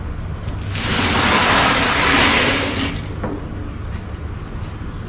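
Portable fridge dragged across a concrete floor: a scraping slide lasting about two seconds, followed by a couple of light knocks.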